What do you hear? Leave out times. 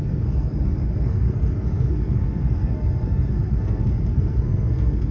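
Jet airliner's engines spooling up to takeoff thrust, heard from inside the cabin.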